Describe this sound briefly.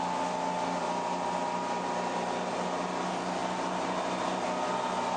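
Detroit Diesel 6V71N two-stroke V6 diesel of a GM New Look bus running steadily under way, heard from inside the cabin: a steady drone with a high whine above it.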